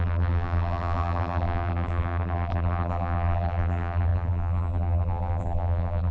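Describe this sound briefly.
A steady, low outdoor rumble of distant engine noise.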